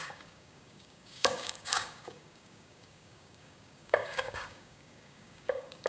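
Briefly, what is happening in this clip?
Chef's knife slicing through a nori-wrapped sushi roll and knocking on an end-grain wooden chopping board.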